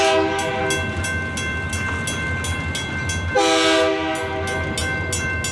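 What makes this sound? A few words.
crossing bell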